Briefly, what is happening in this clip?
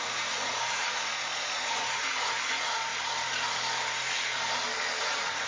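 Power saw running steadily, its blade cutting through the seized threaded nipple inside a cast-iron radiator's outlet, with a constant whine under the rasp of the cut.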